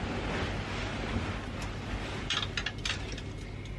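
A wedding gown's tulle and lace rustle softly as the dress is turned on its hanger. About two and a half seconds in come several quick light clicks and clinks as the hanger hook catches on the clothes rail.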